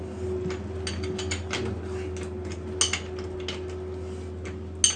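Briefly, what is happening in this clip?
Metal tools clinking and knocking against a bicycle's bottom bracket and crank as it is worked on by hand.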